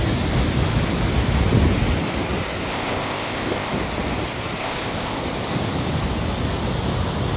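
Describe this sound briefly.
White-water rapids and small falls rushing over rock in a river gorge.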